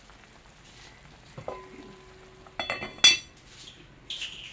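Enamelled cast-iron lid of a Le Creuset Dutch oven being set onto the pot: a few light clicks, then one sharp clank with a brief metallic ring about three seconds in.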